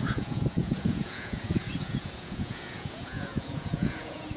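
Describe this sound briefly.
Steady shrill trilling of insects.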